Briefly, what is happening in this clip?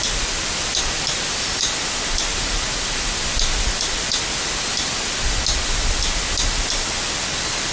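Computer mouse clicking: well over a dozen short, sharp clicks at an irregular pace, with soft low bumps underneath.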